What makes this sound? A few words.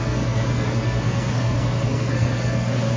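machine hum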